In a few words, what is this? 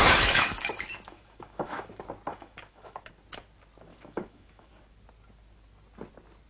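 glass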